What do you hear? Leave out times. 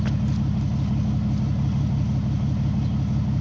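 2006 Chevrolet Silverado's 4.3-litre V6 running through a glasspack muffler.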